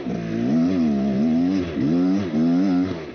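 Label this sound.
dirt bike engine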